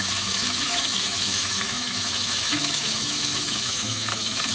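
Olive oil and beef juices sizzling steadily in a hot cast iron pan after a batch of beef chunks has been seared.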